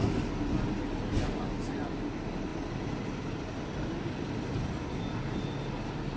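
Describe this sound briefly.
Hong Kong double-decker electric tram running along its rails, heard from on board.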